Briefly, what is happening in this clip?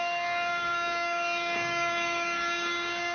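Handheld electric router running at full speed and cutting along the edge of a white board, throwing chips. It makes a loud, steady, high-pitched whine of several tones.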